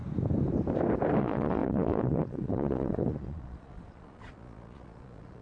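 Wind buffeting a handheld camera's microphone outdoors, loud and gusty for about three and a half seconds, then dying down to a low steady rumble.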